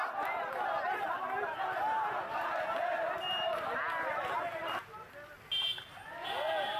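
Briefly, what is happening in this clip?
A large crowd of marching protesters shouting slogans, many voices together.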